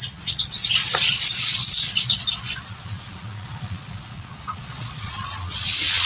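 Insects chirring outdoors, a steady high-pitched drone; a broad rustling noise swells near the end.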